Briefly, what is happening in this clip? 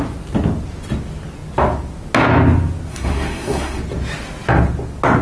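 Hammer blows on wood, likely driving dowelled pine joints together.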